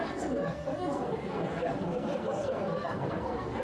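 Several people talking at once, overlapping voices with no single speaker clear: audience chatter.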